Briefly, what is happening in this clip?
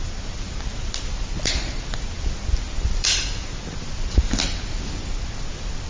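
A phone's glass back being handled by fingers: about five sharp, separate clicks and taps.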